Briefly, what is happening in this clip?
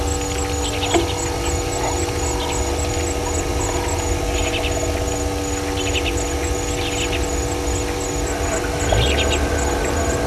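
Steady electrical hum with several tones at once, from the live camera's equipment.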